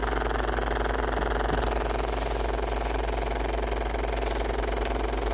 Sound effects > Objects / House appliances
A massager turning on, running at low speed and turning off. Quiet purring motor.